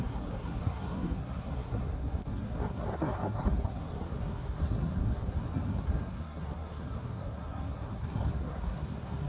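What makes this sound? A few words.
motorcycle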